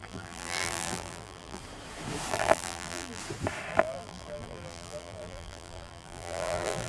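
Rustling and tearing of grass with a few sharp snaps as an African elephant plucks and eats grass close by. Low voices murmur faintly underneath.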